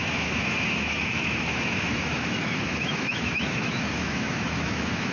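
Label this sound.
rain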